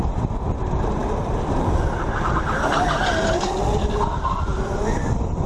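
Electric drift kart sliding on asphalt: tyres squealing with a wavering pitch over a steady rumble of wind and road noise.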